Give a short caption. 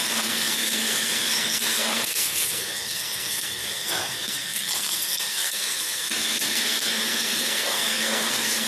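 Steady chirring of night insects such as crickets, with occasional short clicks and scrapes of stones being pressed and set into wet mortar.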